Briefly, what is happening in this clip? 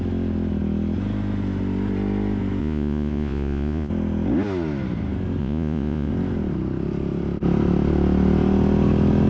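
Honda CRF150R dirt bike's four-stroke single-cylinder engine running under way, its pitch rising and falling as the throttle is blipped, with a few quick revs up and back down.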